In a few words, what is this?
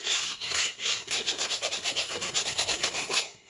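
rubbing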